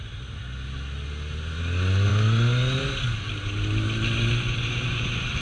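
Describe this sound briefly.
Kawasaki ZRX1200 inline-four motorcycle engine running under way, its pitch falling and rising with throttle through the bends.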